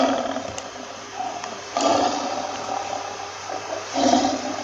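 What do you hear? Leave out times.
Lion roaring.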